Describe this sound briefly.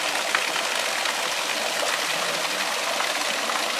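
Water of a small waterfall pouring down a rock face and splashing in shallow cascades over the rock, a steady even rush with no let-up.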